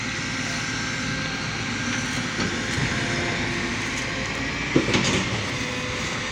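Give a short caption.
Steady outdoor background noise.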